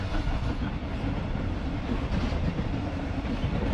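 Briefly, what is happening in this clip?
A freight train running past, wagons rolling steadily on the rails for the whole stretch.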